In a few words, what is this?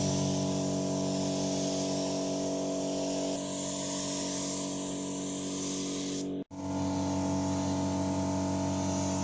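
spray gun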